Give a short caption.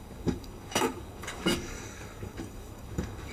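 Hand tools loosening the crankcase bolts on the underside of a Yamaha XJ650 motorcycle engine.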